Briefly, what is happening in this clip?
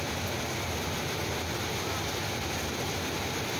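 Heavy rain pouring steadily, a constant even hiss that does not let up.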